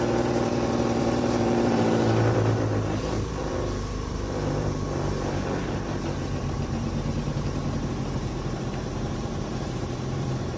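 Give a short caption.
Daikin ductless mini-split outdoor unit running.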